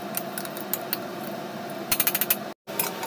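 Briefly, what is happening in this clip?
A metal spatula clinks and scrapes irregularly against a wok as sliced pork and sweet corn are stir-fried, over steady background noise.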